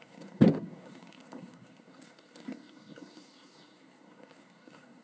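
A single sharp knock against the hull of a Swift Keewaydin 16 carbon canoe carried overhead, about half a second in, followed by faint scuffs and rustles.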